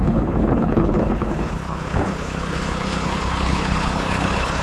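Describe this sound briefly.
Pressure washer running steadily with a constant mechanical drone, its pitch swelling and dipping slightly a few times.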